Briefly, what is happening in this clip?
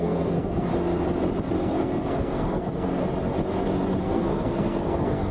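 Maxi-scooter engine running at road speed under heavy wind rush on the microphone; its pitch rises and falls slowly as the throttle changes.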